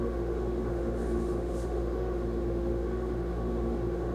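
Steady low room hum made of several held tones, with a faint regular pulsing underneath, like a running appliance or ventilation.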